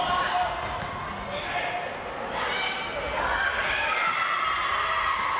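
Indoor volleyball rally: the ball is hit several times, sharp smacks that ring in a large hall, under continual shouting and calling from players and onlookers.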